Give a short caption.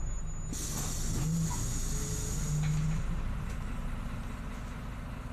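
Inside an Irisbus Agora S diesel city bus: the engine's low rumble.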